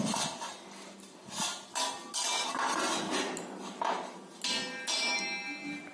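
Hand rubbing ghee over a brass plate: skin sliding on the metal, with a run of knocks and clinks as the plate shifts, several of them ringing briefly.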